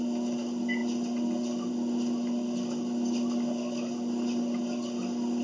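Treadmill running with a steady motor hum, and faint taps of footsteps on the moving belt.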